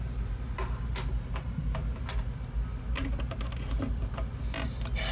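Light, irregular clicks and taps, about two a second, from small plastic toy figures being handled and set down, over a low steady hum.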